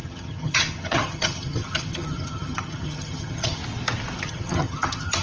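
Wet grated pomtayer mixture being stirred and mixed with soup greens: soft squishing with scattered light clicks and taps, over a low steady hum.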